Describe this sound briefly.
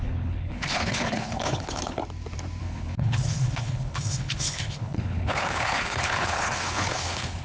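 A car tyre rolling over and crushing objects, over the low rumble of the car.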